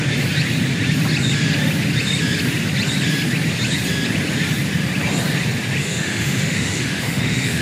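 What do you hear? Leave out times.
Outdoor ambience.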